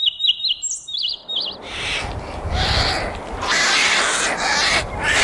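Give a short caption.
Small birds chirping: quick wavering high peeps, a few in a row.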